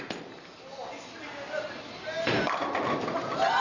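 A bowling ball lands on the wooden lane with a sharp thud just after release, rolls, and crashes into the pins about two and a half seconds in. Voices follow near the end.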